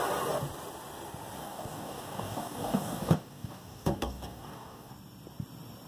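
A hand brushing across the top of a small desktop computer case, then a few light clicks and knocks as the hand works at the front of the case.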